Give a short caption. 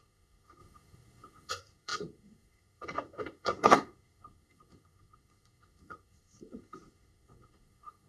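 Scattered light clicks and taps of a metal chandelier body and a cut-glass crystal arm being handled as the wire is worked through and the arm is lined up to screw in. A few sharper knocks stand out.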